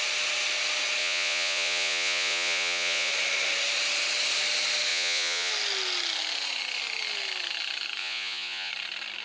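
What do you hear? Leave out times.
Angle grinder with a cutoff wheel running at a steady high pitch while cutting through a fiberglass car bumper, with a loud grinding noise.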